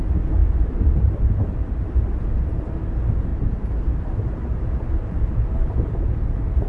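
A car driving at steady speed: a constant low rumble of tyres on the road and the engine.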